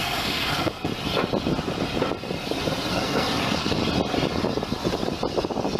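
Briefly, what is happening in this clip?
Passenger train carriage running along the track as the train slows into a station, heard at the open carriage window: a continuous clattering rumble of wheels on rail with a hiss over it.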